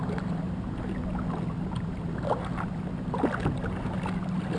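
Lake water lapping and splashing around kayak hulls, with short splashes from a wooden kayak paddle about two and a half and three and a half seconds in, over a steady low hum.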